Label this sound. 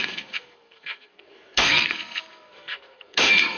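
rifle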